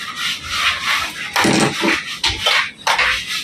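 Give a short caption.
Wallpaper being smoothed onto a wall by hand: repeated papery rubbing and swishing strokes.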